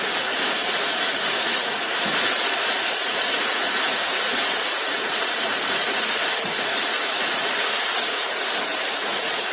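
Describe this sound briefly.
AWT MIG-100 handheld flux-core welder laying a bead.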